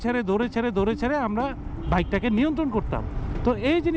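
A man speaking continuously over the steady low rumble of a moving motorcycle, with its engine and wind noise underneath.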